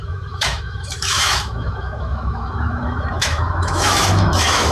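Steel trowel working cement render off a hawk: a sharp clack of the trowel on the hawk, then a short scraping swish as the render is scooped and spread. This happens twice, about three seconds apart.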